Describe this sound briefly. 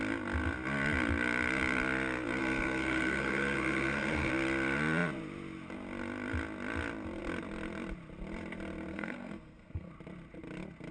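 Dirt bike engine pulling hard up a steep, loose hill climb, heard from the rider's seat, revving up and down as the throttle is worked.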